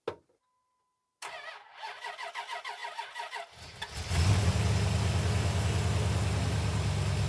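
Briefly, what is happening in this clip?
First-generation Dodge Ram pickup cold-starting.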